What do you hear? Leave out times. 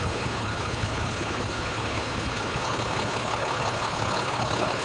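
Jet-fuel tanker truck running steadily during aircraft refuelling.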